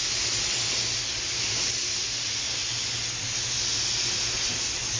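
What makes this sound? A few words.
spray gun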